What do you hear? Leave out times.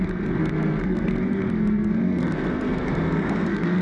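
A 410 winged sprint car's methanol-fuelled V8, heard onboard at racing speed.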